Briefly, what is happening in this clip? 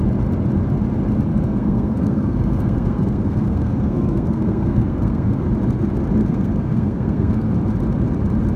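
Airbus A320 cabin noise from a seat by the wing: a steady low rumble of the engines and the rolling airliner as it moves along the ground after landing.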